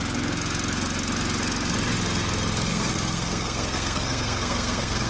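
Gasoline engine of a remote-controlled tracked slope mower running steadily just after an electric-start from the control panel button.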